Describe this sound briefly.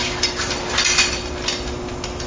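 Metal cleaning rod with a cotton patch swabbed through a Charles Daly semi-auto shotgun barrel, giving irregular light clicks and scrapes of rod against barrel.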